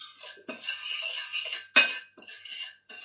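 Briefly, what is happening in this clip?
A spoon scraping and clinking around a bowl in repeated short strokes, mixing a chili dressing.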